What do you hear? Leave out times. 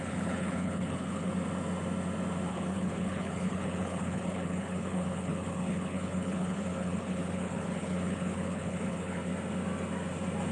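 Kubota AeroStar rice combine harvester's diesel engine running at a steady speed while its unloading auger empties grain into a trailer: a loud, even drone that holds the same pitch throughout.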